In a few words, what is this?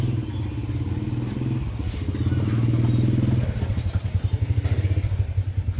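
motorcycle engine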